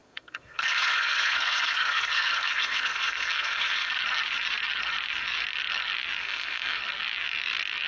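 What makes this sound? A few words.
roulette wheel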